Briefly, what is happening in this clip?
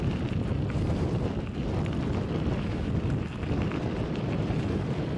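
Wind buffeting the microphone over the steady rumble of a moving vehicle, as heard from its open window.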